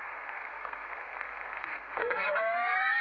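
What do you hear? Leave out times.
CB radio receiver hiss: steady band-limited static from an open channel on the 27 MHz band, heard through a Sommerkamp transceiver.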